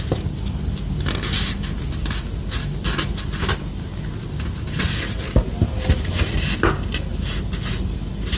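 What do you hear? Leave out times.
Paper product leaflet being handled and unfolded.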